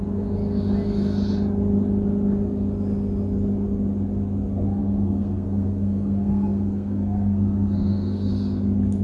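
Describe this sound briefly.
A steady low hum, holding the same pitch throughout.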